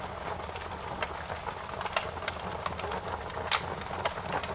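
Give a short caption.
Fireplace fire crackling: frequent irregular sharp pops and snaps over a steady soft rushing noise.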